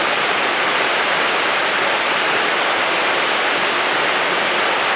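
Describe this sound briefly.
Shallow river running fast over rocks.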